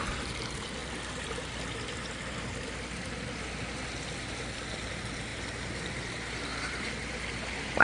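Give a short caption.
Backyard pond waterfall running with a steady rush of falling water.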